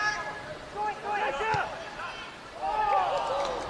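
Footballers' voices shouting and calling across the pitch, the words unclear, loudest about three seconds in. One short knock comes a little under halfway through.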